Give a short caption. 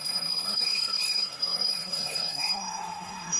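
A diesel railcar train arrives at the platform and runs slowly past, its engines and wheels making a steady low rumble.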